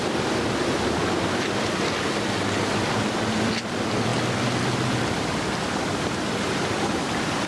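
Ocean surf surging and washing over shore rocks: a loud, steady rush of water.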